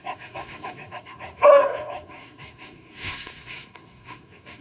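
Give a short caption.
Brown colour being rubbed on a workbook page to fill in a drawing.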